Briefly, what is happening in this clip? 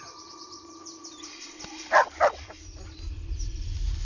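Birds chirping.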